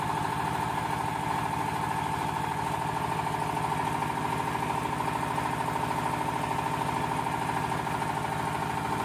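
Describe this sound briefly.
Yanmar TF300 single-cylinder diesel engine driving a 31 kVA generator, running very smoothly and steadily at idle, with a steady high-pitched hum over the engine note.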